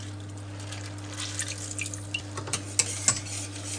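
Water dripping and trickling from soaked gelatin sheets as they are squeezed out by hand, with a few light sharp ticks, over a steady low hum.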